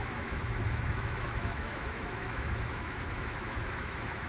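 Steady outdoor background noise: a low, unsteady rumble with an even hiss over it, and no goose calls.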